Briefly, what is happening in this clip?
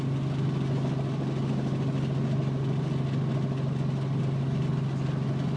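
Helicopter engine and rotor running steadily on the ground after landing, heard from inside the cabin: an even low drone with fainter steady higher tones above it.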